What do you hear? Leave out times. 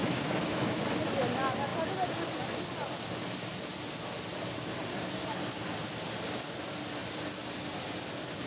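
Steady din of running food-processing machinery with a constant high-pitched hiss, unchanging throughout, and faint voices under it.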